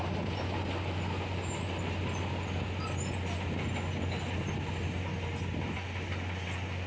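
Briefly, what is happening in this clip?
Komatsu D31PX crawler bulldozer's diesel engine running steadily as the machine works, a low drone with a light clatter from the tracks.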